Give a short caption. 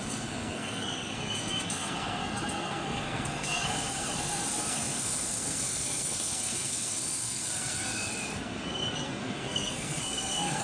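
TTC subway train rolling slowly through a curve with a steady rumble and scattered clacks over the rail joints.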